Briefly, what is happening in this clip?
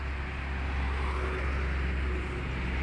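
Road traffic.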